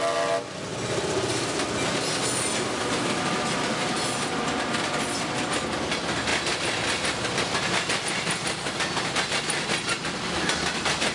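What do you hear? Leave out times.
Two GP38-2 diesel locomotives pull a freight train through a crossing.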